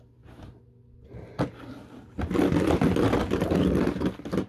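Beyblade tops rattling and clattering against each other and the plastic stadium as it is shaken under a cloth. A few faint rustles come first, then about two seconds of dense, rapid clicking starting about two and a half seconds in.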